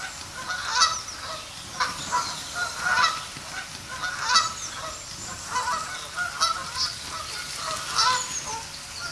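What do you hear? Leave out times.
Geese honking in many short, repeated calls.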